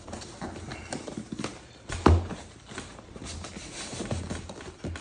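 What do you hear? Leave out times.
Handling sounds of a vinyl seat cover being pulled and smoothed over a motorcycle seat's foam and plastic base on a workbench: irregular knocks and thuds.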